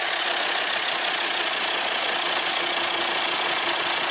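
Volvo D5244T4 2.4-litre five-cylinder turbodiesel idling steadily.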